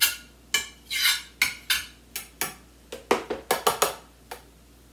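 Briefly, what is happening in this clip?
Kitchen knife chopping broccoli on a cutting board.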